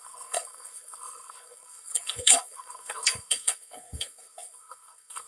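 Clunky clicks and knocks from working at a computer with a drawing stylus, tablet or mouse: a quick cluster of sharp taps from about two to four seconds in, the loudest near its start.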